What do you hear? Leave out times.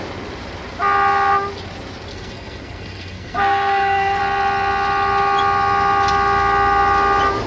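Chord horn of an Electroputere LDE2100 (class 060-DA) diesel-electric locomotive sounded again and again.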